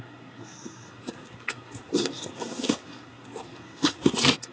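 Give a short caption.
Scissors cutting through packing tape and cardboard on a parcel: irregular crisp snips, scrapes and crinkles.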